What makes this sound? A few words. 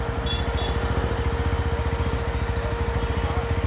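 motorcycle engine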